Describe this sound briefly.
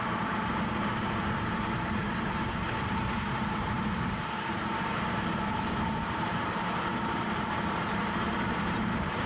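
Stryker armored vehicle driving, its diesel engine and drivetrain running with a loud, continuous drone, heard from on board.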